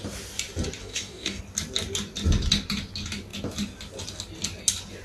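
Light metal clicks and taps as a UPVC door's multipoint lock strip is handled, with a duller knock about two seconds in and a sharp click near the end.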